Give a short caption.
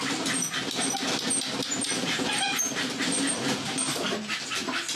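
Dog running on a Firepaw dog treadmill: a steady mechanical rumble from the running treadmill.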